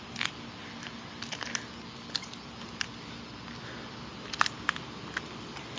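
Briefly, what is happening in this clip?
Outdoor street ambience: a steady low hum under scattered crackling clicks of footsteps on dry leaf litter and grass.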